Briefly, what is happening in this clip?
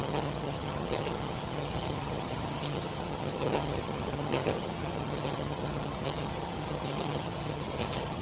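Running sound inside a Yamagata Railway YR-880 light diesel railcar at steady speed: a continuous drone of engine and rolling wheels, with frequent clicks as the wheels pass over rail joints.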